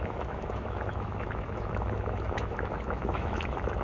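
Spicy mackerel and radish braise bubbling steadily in a wide pot, with many small pops and ticks as the sauce simmers down and reduces.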